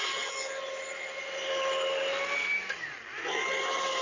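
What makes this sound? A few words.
chainsaw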